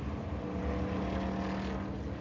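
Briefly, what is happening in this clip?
Several NASCAR Cup Series stock cars' V8 engines running at low speed as the cars roll past one after another. Their engine note rises and falls as each goes by.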